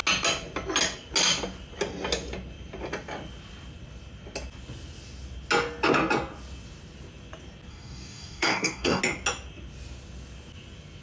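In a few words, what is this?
dishes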